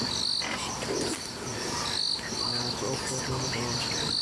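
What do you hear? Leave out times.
Night chorus of calling insects.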